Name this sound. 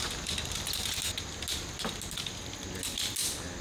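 object handling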